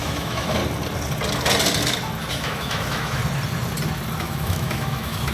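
Drum concrete mixer running, its engine giving a steady low rumble while the drum churns concrete for a lintel pour. About one and a half seconds in there is a brief louder burst of rattling noise.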